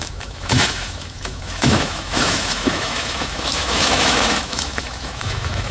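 Two sharp machete chops into a green plant stalk, about a second apart, followed by leaves and foliage rustling for a few seconds as the cut stalk is pulled free.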